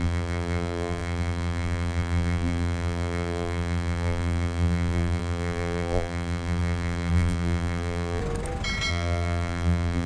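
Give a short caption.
Heavy truck engine running steadily with a low rumble.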